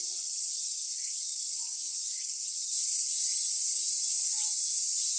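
Loud chorus of cicadas: one continuous, even high-pitched buzz that does not let up.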